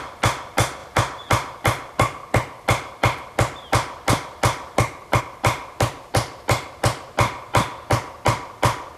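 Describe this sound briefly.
Wooden mallet striking the top of a wooden stake over and over, driving it into the ground.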